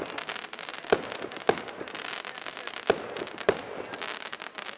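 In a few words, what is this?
bangs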